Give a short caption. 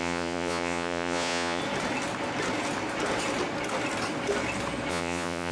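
Tea bag packing machine running: a fast, steady mechanical clatter of many small clicks, with a steady tone beneath.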